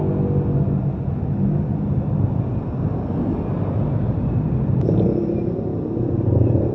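City street traffic: car and motorcycle engines running and passing over a steady road rumble. A nearer engine grows louder about five seconds in.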